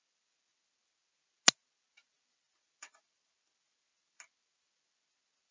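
Handling knocks of small wood pieces and a tape measure being set down on a benchtop table saw's metal top: one sharp, loud knock nearly one and a half seconds in, then three fainter clicks spaced about a second apart.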